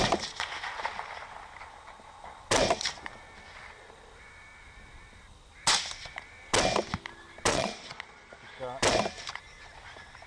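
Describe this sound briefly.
Suppressed 6.5 Grendel AR-15-style rifles firing in turn at hogs.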